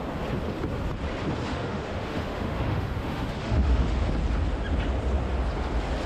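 Rushing whitewater of a river rapid around a canoe running it, with wind buffeting the microphone; a heavier low rumble comes in about three and a half seconds in.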